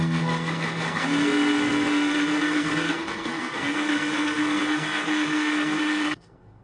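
Countertop blender running at full speed, pureeing strawberries with milk and jam into a thick juice; it stops abruptly about six seconds in.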